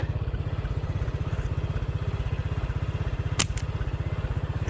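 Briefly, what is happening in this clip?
Motorcycle engine running at a steady cruise, a fast, even low throb with no change in speed.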